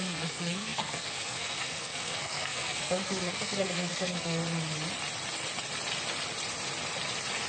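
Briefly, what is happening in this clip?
Chicken, potatoes and onion frying in a pan over a gas flame: a steady sizzle, broken by a few short sharp clicks.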